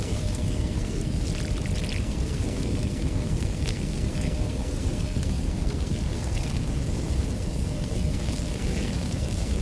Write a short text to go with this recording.
Feet in the water, sound of the reed and the wetlands of the Schelde river.